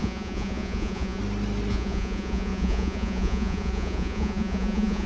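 Jeep engine idling steadily with an even low hum, then cutting off near the end.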